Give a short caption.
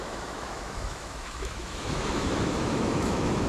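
Spinning reel being cranked while reeling in a hooked jack crevalle.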